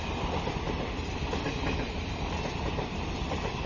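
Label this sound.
train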